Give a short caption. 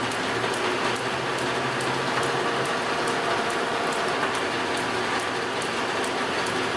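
Hamilton metal lathe running under power while turning steel stock, its gear train giving a fast, even clatter over a steady hum.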